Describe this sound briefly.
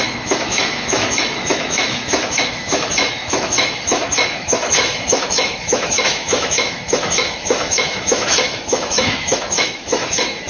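High-speed tube cartoning machine running.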